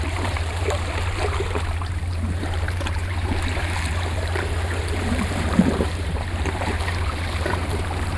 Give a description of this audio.
Small village, Sound of the waves, Traffic Sound